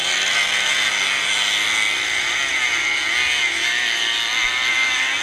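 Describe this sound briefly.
Onboard sound of a vintage motocross motorcycle racing: its engine revs up and drops back again and again as the rider accelerates, shifts and slows for turns. Other race bikes are running close ahead.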